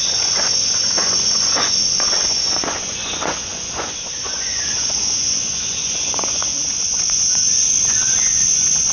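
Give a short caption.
Steady high-pitched chorus of insects in summer woodland.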